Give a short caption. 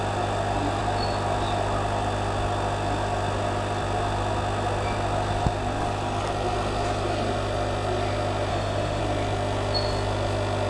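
Steady low electrical hum with a constant whir from running aquarium equipment.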